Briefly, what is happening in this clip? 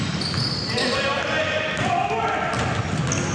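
Live basketball game in a gym: the ball bouncing on the hardwood floor, sneakers squeaking in many short high chirps, and players' voices calling out, all echoing in the hall.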